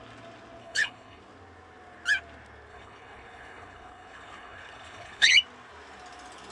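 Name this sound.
cockatiel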